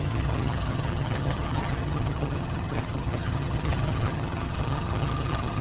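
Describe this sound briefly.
Longtail boat engine idling steadily, a low, even rumble.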